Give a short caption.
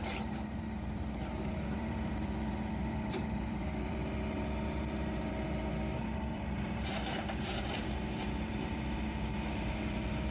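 Yanmar ViO55-6A mini excavator's 47 hp Tier 4 diesel running steadily while the boom and bucket are worked.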